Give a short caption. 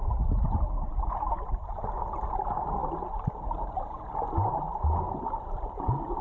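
Water sound picked up by a camera held underwater: a steady, muffled gurgling wash with irregular low rumbles.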